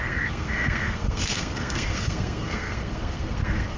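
A crow cawing in short calls, about one a second, over a low steady rumble, with a brief rustling hiss about one and a half seconds in.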